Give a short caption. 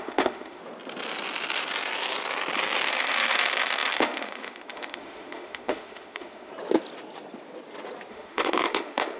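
Aerial firework shells going off: scattered sharp bangs.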